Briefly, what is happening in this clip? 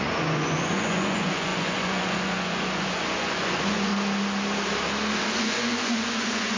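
Ford 9000 pulling tractor's engine running hard under load as it drags the weight sled.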